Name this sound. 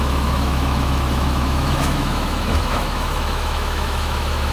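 garbage truck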